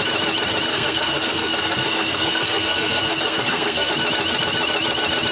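Diesel engine being cranked on its starter motor with a compression gauge fitted to one cylinder: a steady starter whine that wavers in pitch over a fast pulsing churn, stopping shortly before the end. This cylinder reads about 125 psi on the dry test, well below the 300 psi the mechanic expects from a healthy diesel.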